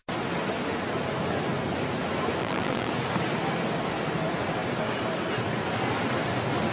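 Muddy floodwater of a swollen river rushing, a steady even noise that begins abruptly a fraction of half a second in.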